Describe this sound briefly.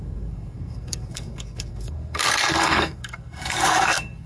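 Three short scraping strokes of a marker being drawn across the rough sawn end grain of a log, marking board layout lines, with a few faint clicks before them.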